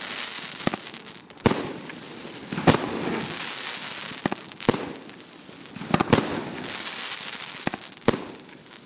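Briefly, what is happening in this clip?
A CE Toxicado 84-shot 1.3G firework barrage cake firing.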